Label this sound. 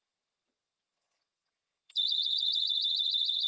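alarm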